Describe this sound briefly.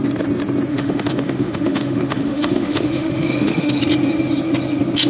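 Truck diesel engine idling steadily.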